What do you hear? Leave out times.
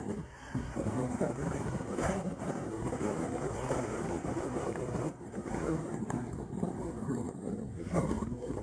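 Strong gusty wind blowing across the microphone: a rough rushing noise that swells and dips with the gusts.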